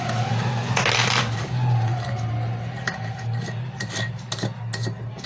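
Small metal parts clinking and scraping as the bolt, washer and nuts of a homemade bearing puller are worked into the bearing seat of a ceiling fan's metal cover. There is one louder metallic rattle about half a second in, then light scattered ticks, over a steady low hum.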